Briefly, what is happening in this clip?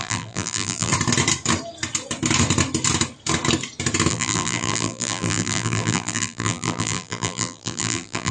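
Popcorn kernels popping in a covered steel pot with a glass lid: a dense, continuous run of sharp pops.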